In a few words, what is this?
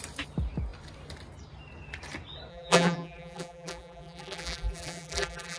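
tyre handling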